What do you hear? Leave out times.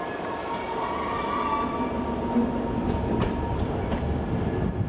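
Transport for Wales Mark 4 coaches behind a Class 82 driving van trailer rolling slowly past on curved track.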